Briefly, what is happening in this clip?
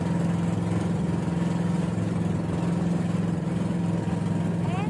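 Outrigger bangka boat's motor running steadily under way, a low drone that holds one pitch throughout.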